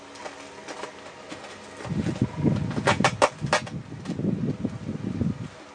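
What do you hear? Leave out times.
Bubble-wrapped plastic parcel being handled and cut open with scissors.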